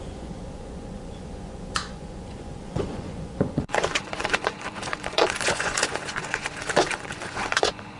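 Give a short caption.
Cardboard product box being opened and its packaging handled.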